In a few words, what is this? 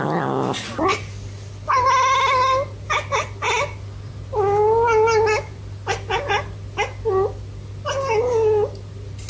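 cat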